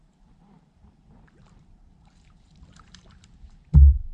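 A hooked crappie splashing at the water's surface, then a single loud, heavy thump about four seconds in as the fish is swung up into the boat.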